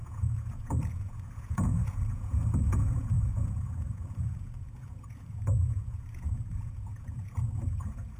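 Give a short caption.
Outrigger canoe under paddle: a steady low rumble of wind buffeting the camera microphone and water along the hull, broken by about half a dozen sharp knocks at uneven spacing.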